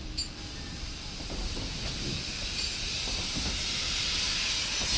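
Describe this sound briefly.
A steam train's coaches rumbling along the track.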